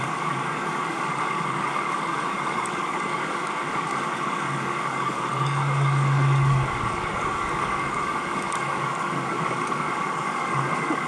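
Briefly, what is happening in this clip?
Steady mechanical hum with several constant tones, recorded underwater through the camera housing.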